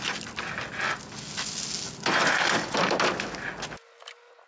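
Irregular crunching and rustling noises, loudest a little past the middle, dropping off abruptly near the end to a few faint clicks.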